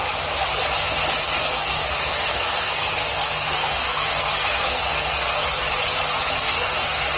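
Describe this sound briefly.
Steady rush of running water with a faint low hum beneath it.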